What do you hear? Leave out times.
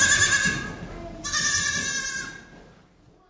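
Goats bleating.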